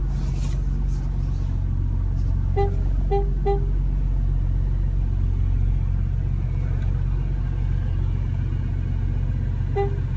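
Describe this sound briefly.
Porsche Macan Turbo's twin-turbo V6 running at low speed, heard inside the cabin as a steady low rumble. Park Assist warning beeps sound over it.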